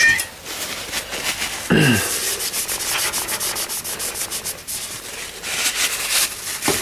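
Tissue paper being rubbed quickly back and forth over a CPU's metal heat spreader, a run of scratchy wiping strokes cleaning off old thermal paste. There is a sharp bump near the start and another about two seconds in.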